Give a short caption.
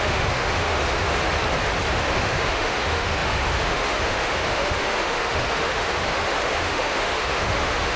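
River water rushing steadily.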